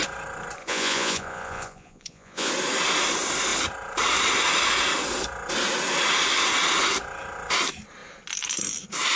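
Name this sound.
airbrush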